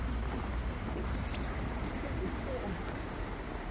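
Wind blowing on the microphone outdoors: a steady rushing noise with a low rumble that eases a little past the halfway point.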